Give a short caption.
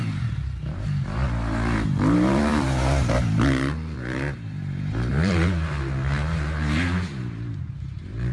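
Dirt bike engine revving up and down again and again as it is ridden through turns on a trail.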